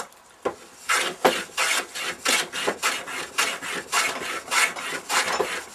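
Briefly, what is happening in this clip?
Wooden board being planed along its edge with a No. 4½ smoothing plane.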